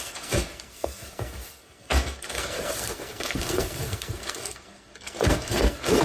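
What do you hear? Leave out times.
Cardboard box and packing paper handled.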